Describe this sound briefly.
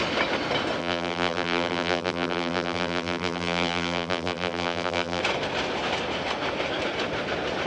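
3-foot narrow gauge freight cars rolling steadily past.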